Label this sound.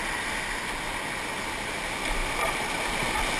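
river rapid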